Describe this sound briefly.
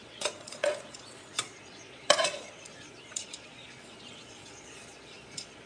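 Metal tongs clinking and knocking against a frying pan and a ceramic baking dish as vegetables and pan juices are moved across: about nine scattered sharp clicks, two of them with a short metallic ring.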